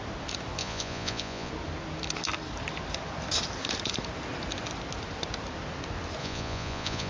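A few scattered light clicks and taps close to the microphone. One sharp click comes about two and a half seconds in, and a small cluster follows around four seconds.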